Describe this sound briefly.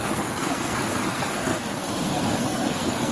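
Steady rushing of a small mountain stream's cascades pouring over and sliding down rock. The tone changes a few times.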